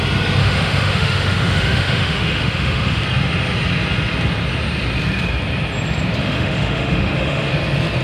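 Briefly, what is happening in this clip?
A moving bus's engine and road noise, heard from inside the cabin: a steady, even low drone.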